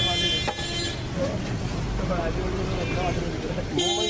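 A vehicle horn honks for about a second near the start, over steady street traffic noise and background voices.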